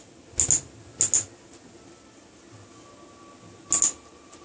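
Computer mouse button clicked four times, each a quick press-and-release pair of clicks: three in the first second and a half, one about four seconds in.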